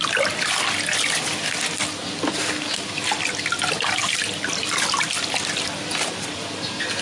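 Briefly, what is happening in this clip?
Water splashing and sloshing in a stainless steel bowl as hands rinse bell pepper pieces and lettuce leaves, with water dripping off the leaves as they are lifted out.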